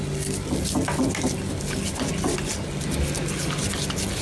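Hands squeezing and patting soft mashed potato filling into shape: faint wet squishes with small scattered clicks and taps, a few clustered about a second in, over a low steady hum.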